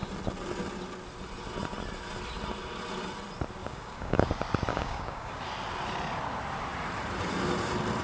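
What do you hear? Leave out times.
Half a litre of water in a kettle over two burning solid fuel tablets, hissing and rumbling steadily as it comes to the boil.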